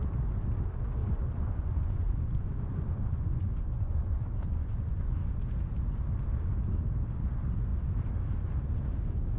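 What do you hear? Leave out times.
Steady low wind rumble buffeting the microphone of a camera on a moving bicycle, with the rush of riding along an asphalt road.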